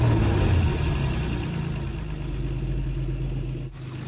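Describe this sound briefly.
Jaguar Mk2's 3.8-litre straight-six engine being started.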